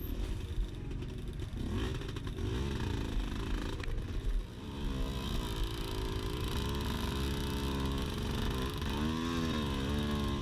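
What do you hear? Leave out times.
HJX 250cc two-stroke dirt bike engine revving hard under load on a steep trail climb, its pitch rising and falling with the throttle.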